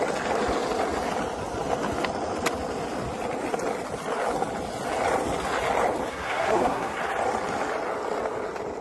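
Skateboard wheels rolling over rough asphalt: a loud, continuous gritty rumble, with two sharp clicks about two seconds in.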